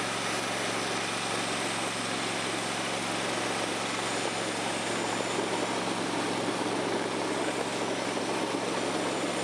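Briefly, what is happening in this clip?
Ride-on miniature railway locomotive running steadily along the track: a constant mechanical drone with a steady low hum that holds its level throughout.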